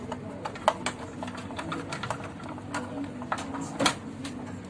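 Irregular clicks and light knocks of hands working on a Juki MB-1377 button-sewing machine, the sharpest click about four seconds in, over a faint steady hum.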